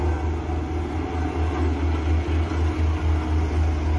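Bomag single-drum road roller's diesel engine running with a steady low hum as the roller compacts a gravel road.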